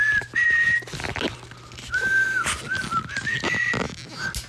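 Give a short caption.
A man whistling a tune: a string of clear held notes stepping up and down in pitch.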